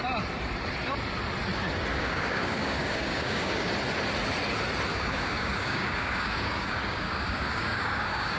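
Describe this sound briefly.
Ocean surf washing on the shore.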